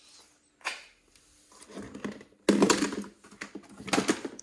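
Knocks and clattering of parts being handled: one sharp knock about half a second in, then a run of rattling clunks, loudest around two and a half seconds in and again near the end.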